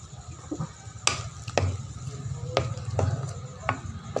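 A cooking utensil stirring shrimp in sauce in a metal wok, knocking against the pan about half a dozen times at irregular intervals, over a low steady hum.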